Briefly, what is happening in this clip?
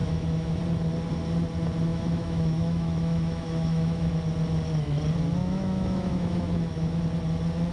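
Blade 350QX quadcopter's four brushless motors and propellers whirring steadily, heard very close from the camera mounted on the drone. The pitch briefly rises and falls a few times as the motors change speed.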